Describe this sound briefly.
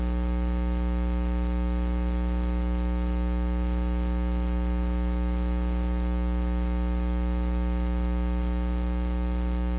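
Steady electrical mains hum, a low buzz that holds unchanged throughout and covers any sound of the bout.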